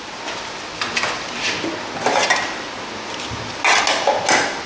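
A square metal camping cookpot and its lid clinking and knocking as they are handled: a few light clinks, then a cluster of louder clanks near the end.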